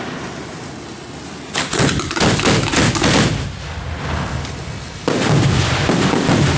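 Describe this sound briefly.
Display fireworks firing from mortar tubes at close range.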